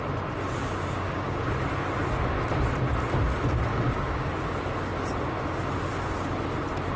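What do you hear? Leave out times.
Inside the cabin of a Mahindra XUV driving along a rough mountain road: a steady drone of engine and road noise.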